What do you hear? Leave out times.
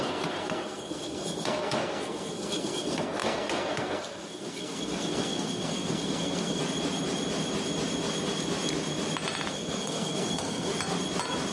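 Hand hammer striking a hot steel knife blank held in tongs on an anvil.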